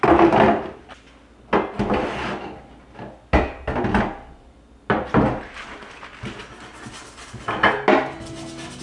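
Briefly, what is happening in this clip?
Cast-iron stove grates clank as they are lifted off a gas range.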